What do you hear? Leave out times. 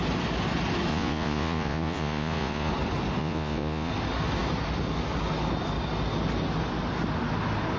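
Norfolk Southern freight train rolling slowly past at close range: cars rumbling and wheels clacking over the rail joints, with the steady drone of a diesel locomotive at the rear of the train as it goes by.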